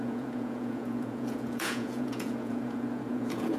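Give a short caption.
Scattered clicks and taps of the plastic parts of a netbook's display lid being handled and pried apart, over a steady low hum.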